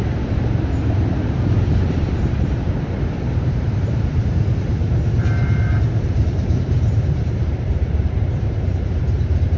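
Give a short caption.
A steady, low outdoor rumble with no voices, of the kind made by wind on the microphone or distant traffic.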